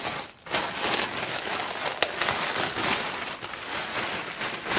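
Clear plastic garment bag crinkling and rustling as it is handled and opened, with a brief pause about half a second in.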